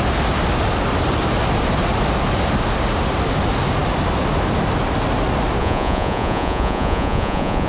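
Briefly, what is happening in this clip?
Steady wind rush on the microphone over tyre and road noise from a vehicle driving at speed on a narrow bitumen road.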